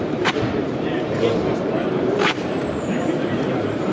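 A knife cutting through folded cardboard: two short, sharp cuts about two seconds apart, over the chatter of a busy hall.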